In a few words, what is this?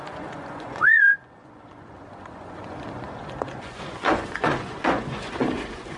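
goat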